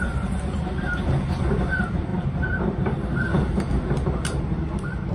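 Passenger train running along the track, heard from inside the carriage: a steady low rumble with short high squeaks coming back every half second to a second and a few faint clicks.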